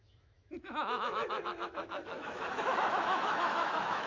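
A moment of near quiet, then several people break into laughter about a second in: quick repeated laughs at first, growing fuller and overlapping toward the end.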